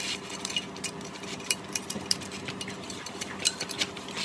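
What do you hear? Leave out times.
Light metallic clicks, taps and clinks of hand tools and small metal engine parts being handled, irregular throughout, over a faint steady hum.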